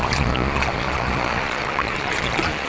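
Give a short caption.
Wind rumbling on the microphone over sea surf washing ashore.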